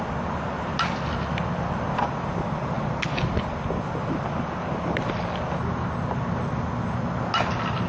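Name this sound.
softball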